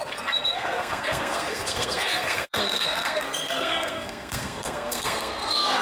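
A volleyball bounced on the sport-court floor, with one sharp knock a little past halfway, over the indistinct chatter of players and spectators in a large hall.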